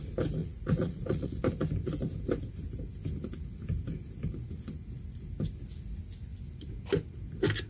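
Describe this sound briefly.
Workbench handling noise of a Sanicompact macerator toilet being dismantled: a long run of small clicks and scrapes from a screwdriver, hose clamps, rubber hoses and the plastic housing, with a few louder knocks.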